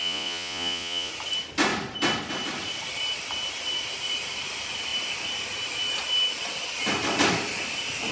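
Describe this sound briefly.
Aerial work platform lift lowering: its motion alarm sounds a high steady beeping over a hiss.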